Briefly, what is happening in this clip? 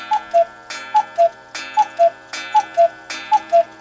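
An 8-day cuckoo clock's two-note cuckoo call, each note with a puff of air from its bellows.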